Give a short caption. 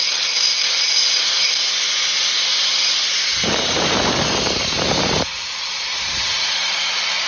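DeWalt 100 mm angle grinder with a metal grinding wheel running against steel, grinding down a raw weld: a steady high-pitched whine and hiss.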